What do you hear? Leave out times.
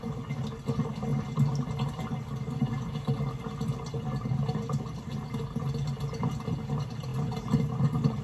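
Water draining steadily out of a stainless steel kitchen sink through a fully opened twist-and-seal basket strainer: a continuous rush of water down the drain, flowing freely with no sign of the strainer closing.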